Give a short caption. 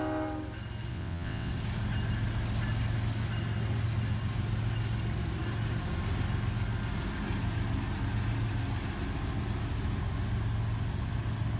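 Union Pacific diesel locomotives hauling a freight train past with a steady low engine rumble.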